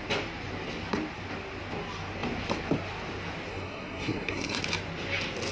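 Handling noise: a few scattered light knocks and clicks as kitchenware and the phone are handled, with a quick cluster of clicks near the end, over a low steady background hum.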